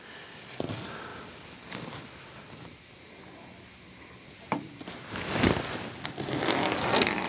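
Handling noise of a ruler and marker on the end of a log as a cut line is drawn: a few light taps about a half, one and a half and four and a half seconds in, then scraping and rustling with clicks in the last few seconds.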